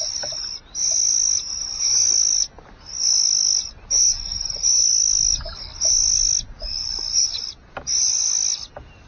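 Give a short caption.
Oriental magpie-robin nestlings begging for food as the parent feeds them.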